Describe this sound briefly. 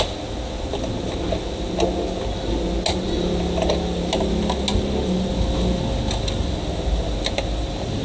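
Scattered sharp clicks and snaps as a pry tool works along the glued seam of a Miniso A18 portable speaker's casing, about ten in all at uneven intervals.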